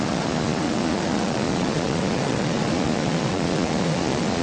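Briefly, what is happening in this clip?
Waterfall pouring over rock into a pool: a loud, steady rush of falling water.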